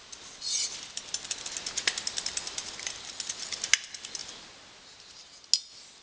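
Metal windscreen wiper arm and blade being handled and flexed, giving a brief scrape and then a quick run of light clicks and rattles. A few sharper clicks stand out, the loudest about four seconds in and another near the end.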